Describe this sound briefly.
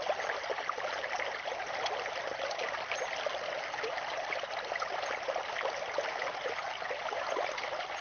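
Stream water flowing and trickling steadily.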